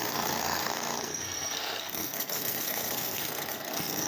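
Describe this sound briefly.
Bosch GSH 11 E electric demolition hammer chiselling steadily through a reinforced concrete slab, the rapid hammer blows running continuously with the crunch of breaking concrete.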